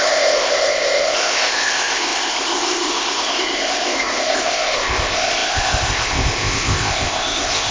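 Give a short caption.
Parkside Performance 40V brushless cordless chainsaw, on its slower first speed setting, cutting through a thick log: a steady motor whine over the rasp of the chain, its pitch sagging and recovering as the load changes.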